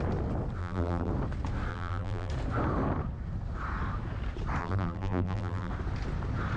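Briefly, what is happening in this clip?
Wind buffeting a helmet-mounted camera's microphone, with the rumble of a mountain bike's tyres and frame rattling over a dirt trail at speed.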